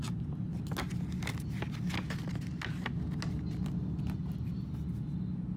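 Paper banknotes being counted by hand, bills flicked one after another with short, crisp snaps, about six between a half and three and a half seconds in, over a steady low hum.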